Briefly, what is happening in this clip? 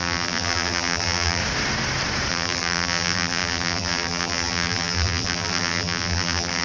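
Ferry's engine running steadily, with a loud, even hiss of churning water and broken ice along the hull.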